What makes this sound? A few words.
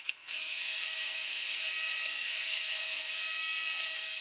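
drill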